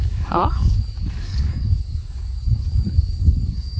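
Uneven low rumble of wind buffeting a phone microphone outdoors, with a faint high buzzing that breaks off at regular intervals above it.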